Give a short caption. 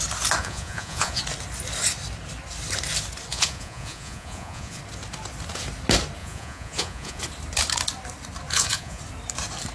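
Hard plastic surprise-egg capsule being handled, squeezed and pulled apart, giving a series of sharp plastic clicks and taps.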